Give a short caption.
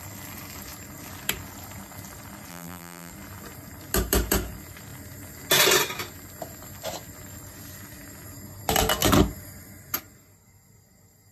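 Kitchen cooking sounds.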